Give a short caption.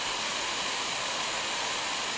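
Waterfall rushing steadily: water pouring and splashing over rocks in an even, unbroken rush.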